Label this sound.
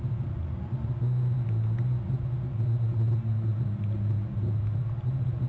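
rumble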